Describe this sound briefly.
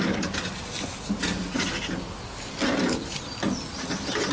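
Spade digging into a pile of woodchip and tipping the loads into a wheelbarrow: irregular scrapes, rustles and knocks.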